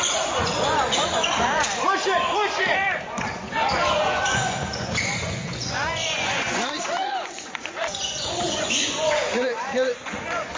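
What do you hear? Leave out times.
Live basketball play on a hardwood gym floor: many short sneaker squeaks rising and falling in pitch, with a ball dribbling.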